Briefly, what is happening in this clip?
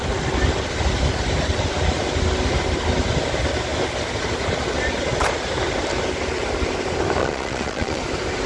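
Steady outdoor shipyard noise.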